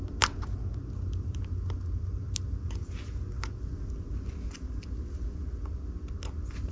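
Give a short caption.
Steel spiral lock wrist pin retainer being wound into the groove of a piston's pin bore with a small screwdriver: scattered light metal clicks and scrapes.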